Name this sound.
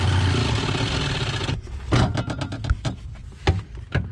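jigsaw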